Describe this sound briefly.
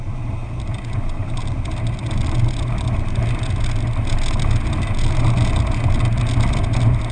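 Car driving over a rough, rocky desert track: a steady low engine-and-road rumble with scattered knocks from the rough ground.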